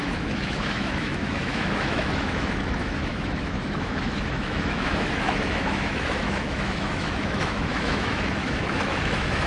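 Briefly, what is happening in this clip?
Wind buffeting the microphone over water lapping, with a low steady drone from ship engines underneath.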